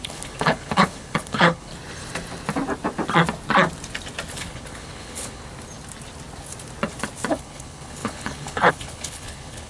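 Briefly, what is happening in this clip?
Domestic ducks quacking.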